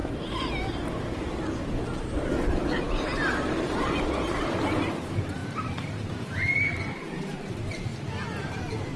Socorro, Santander, Plaza Centrale
En esta pequeña ciudad se gestó la Revolución de los Comuneros de 1781. Alrededor de la estatua de Jose Antonio Galan los niños juegan.